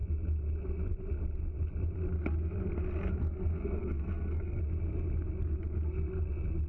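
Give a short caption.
Mountain bike riding along a gravel road, heard from a camera mounted on the bike next to its knobby tyre: a steady, loud rumble of the tyre rolling on gravel and wind buffeting the microphone.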